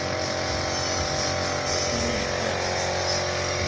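Car engine running steadily, an even hum with a constant pitch.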